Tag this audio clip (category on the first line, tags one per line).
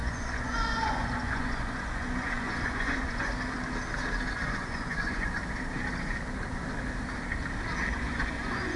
Soundscapes > Nature
nature
data-to-sound
soundscape
field-recording